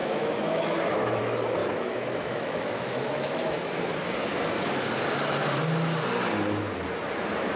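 Steady rushing street noise of cars passing along the road, with a faint engine hum that shifts in pitch now and then.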